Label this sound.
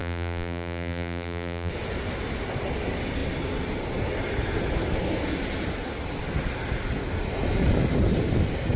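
freight train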